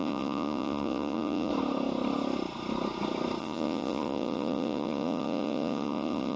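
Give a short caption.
Dirt bike engine being ridden on a rocky trail, its pitch rising and falling with the throttle and briefly dipping a few times.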